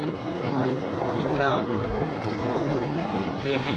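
Steady rumbling wind and road noise from a vehicle moving along a rough, broken dirt road.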